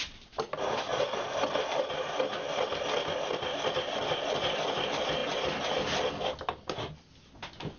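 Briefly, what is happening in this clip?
Hand woodworking.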